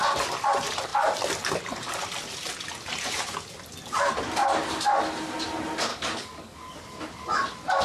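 A Labrador barking at the door in three short runs of two or three barks each, calling for attention.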